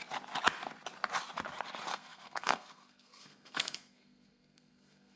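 Cardboard parts box being torn open and handled: a quick run of rustles, tears and clicks that stops about four seconds in.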